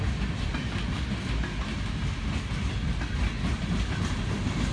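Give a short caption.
Steel wheels of a passing freight train's covered hoppers and refrigerator boxcars running over the rails, a loud steady low noise.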